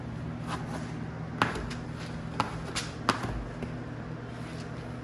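Scattered sharp taps and clicks as hands and a plastic wallpaper smoother work cork wallcovering against the wall, about six in all at uneven intervals, over a steady low hum.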